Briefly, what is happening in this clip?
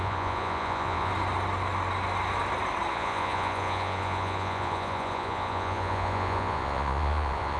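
Diesel engine of a KiHa 40 railcar running steadily with a low hum as the railcar pulls out of the platform.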